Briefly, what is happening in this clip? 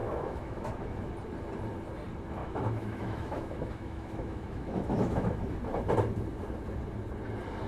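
Hankyu 1000 series electric commuter train running at speed, heard from inside a passenger car: a steady rumble of wheels on rail with a faint steady tone.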